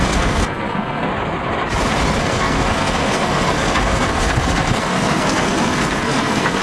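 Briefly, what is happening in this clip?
Steady rumble and rush of a WAGR Pm-class steam locomotive, Pm706, running at speed with its train, heard from a vehicle pacing alongside with wind and road noise mixed in.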